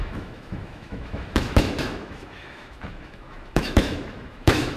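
Boxing-glove punches landing in a gym: six sharp, echoing smacks in quick groups, three together, then two, then one more.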